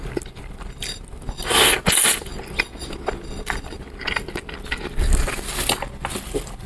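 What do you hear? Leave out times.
Close-miked eating of instant noodles and canned mackerel: chewing and mouth noises, with a metal fork scraping and clicking on a ceramic plate.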